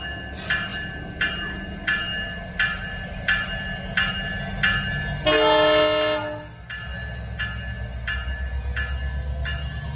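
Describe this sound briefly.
Canadian Pacific diesel locomotive pulling out.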